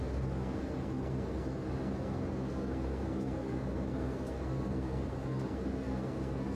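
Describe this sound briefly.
Airliner engines and the rumble of the cabin, heard from inside the plane: a steady, even drone during the takeoff roll.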